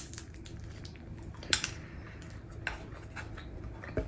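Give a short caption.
Flaky crust of a chestnut croissant crackling as it is torn apart by hand: a run of crisp little crackles.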